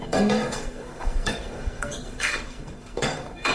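Kitchen utensils clinking and knocking against a glass bowl: a handful of separate light clinks and taps, a second or so apart.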